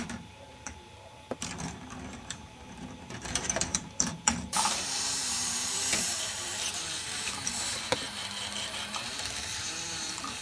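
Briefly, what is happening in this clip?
K'nex ball machine running: plastic gears and the ball lift clicking and rattling.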